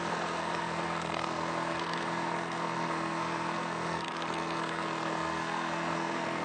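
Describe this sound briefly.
ATV engine running at a steady speed while the machine drives through deep snow.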